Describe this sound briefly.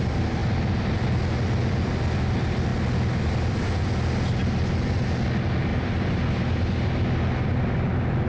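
Piper PA-28 Arrow's piston engine and propeller droning steadily in cruise flight, heard loud inside the cabin: a constant low hum over a thick rushing hiss.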